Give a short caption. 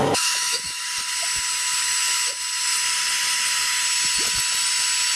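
Centauro Alfa CNC machine's router spindle running and cutting notches into a solid Sapele window sill.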